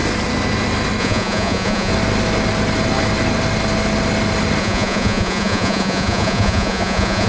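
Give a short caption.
Helicopter engine and rotor heard from inside the cabin.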